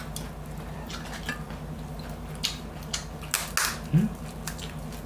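Close-miked mukbang eating sounds: chewing with scattered wet mouth clicks and smacks, and a short hum about four seconds in, over a steady low background hum.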